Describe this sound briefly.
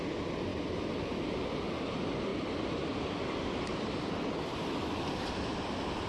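Steady rushing of water pouring over a low-head dam spillway.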